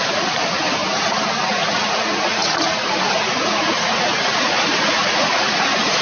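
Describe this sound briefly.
Steady forest background hiss, even and unchanging.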